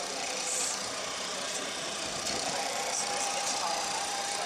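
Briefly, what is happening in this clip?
Steady mechanical hum filling a Boeing 737-300 cockpit, with a constant high whine running through it.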